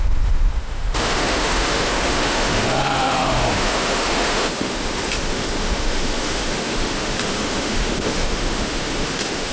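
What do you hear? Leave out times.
Rushing water of a mountain brook cascading over rocks.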